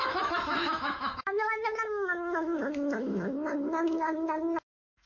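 Cats yowling. A loud, rough yowl is followed after a sudden break by one long, drawn-out yowl that wavers in pitch for about three seconds and then cuts off abruptly.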